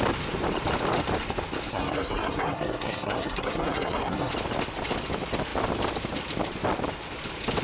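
A 1927 Ford Model T's four-cylinder engine running as the open car drives along a gravel road, mixed with the crunch of tyres on gravel and wind noise on the microphone in a steady, loud rumble.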